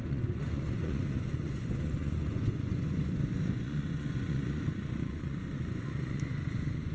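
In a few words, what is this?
level crossing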